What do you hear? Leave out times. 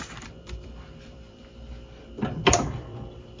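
Paper rustling and crinkling as a sheet of heat transfer paper and a Teflon sheet are handled and smoothed onto a T-shirt on a heat press.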